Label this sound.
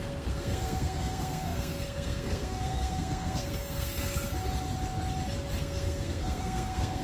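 level crossing alarm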